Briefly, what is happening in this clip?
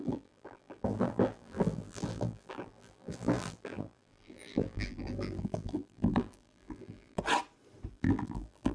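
Trading-card boxes handled on a table, with scattered knocks, taps and scrapes of cardboard.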